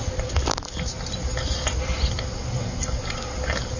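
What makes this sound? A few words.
cat eating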